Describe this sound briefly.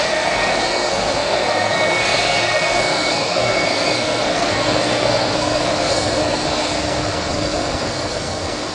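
Jet engines of a Boeing 757-200 running as the airliner moves along the runway.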